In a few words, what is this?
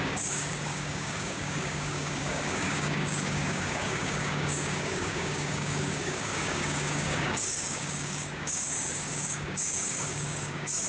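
spray gun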